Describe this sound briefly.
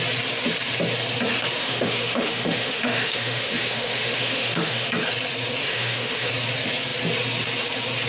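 Wooden spatula stirring field snails, chilies and aromatics in a nonstick frying pan.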